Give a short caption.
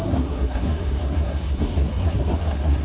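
Osaka Metro 20 series electric train running, heard from inside the car: a steady rumble of wheels on rails with a few rail-joint clicks, growing louder as it gets under way.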